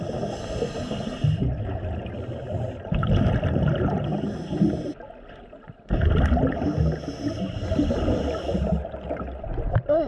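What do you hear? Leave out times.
Scuba breathing heard underwater through a regulator.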